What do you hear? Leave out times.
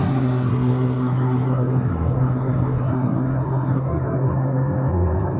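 Tuned Suzuki Alto Turbo RS's 660cc R06A turbocharged three-cylinder engine running hard at speed, a steady engine drone with wind and road noise.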